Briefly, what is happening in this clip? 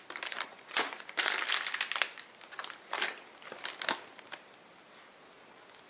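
Plastic piping bag crinkling and rustling in the hands as it is handled and squeezed. It comes in irregular bursts.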